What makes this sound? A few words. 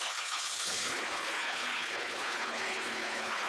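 car engine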